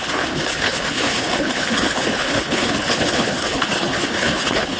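A Saint Bernard splashing in a shallow plastic kiddie pool, pawing and plunging into the water: a continuous run of splashes and sloshing.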